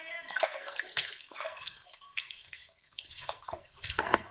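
Feet wading through a shallow stream, with irregular splashing and sloshing of water around the legs.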